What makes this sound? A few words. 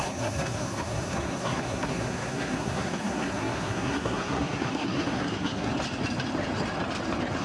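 steam train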